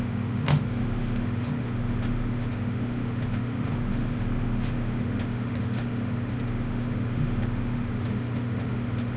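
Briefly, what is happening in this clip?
Trading cards and plastic card holders being handled: scattered small clicks and plastic rustles as cards are sorted and slid into sleeves and rigid toploaders.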